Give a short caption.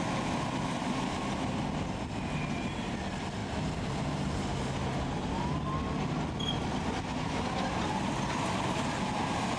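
Caterpillar D10N crawler dozer's V12 diesel engine running steadily under load, with thin squeals that rise and fall from its steel track undercarriage.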